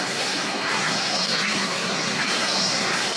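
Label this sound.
animal calls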